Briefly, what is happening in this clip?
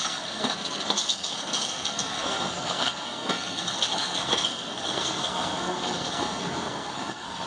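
Pakistan Railways passenger coaches rolling past at close range: a steady rumble of steel wheels on the rails, with occasional clicks and clunks.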